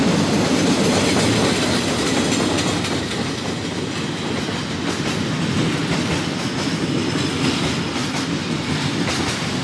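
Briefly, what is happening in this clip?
Freight train wagons rolling past close by: a steady, loud rumble with repeated clacking of the wheels over the rail joints.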